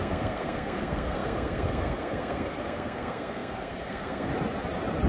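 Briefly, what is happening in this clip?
Ocean surf breaking and washing in over the shallows, a steady rushing noise.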